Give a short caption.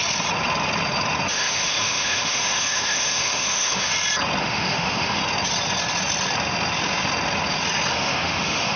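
Wood lathe running with a turning chisel cutting a spinning wooden leg: a steady motor hum under a hissing scrape that comes and goes as the tool meets the wood.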